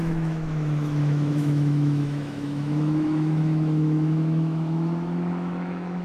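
A motor engine running steadily with a low hum. Its pitch dips slightly about half a second in and climbs back a couple of seconds later.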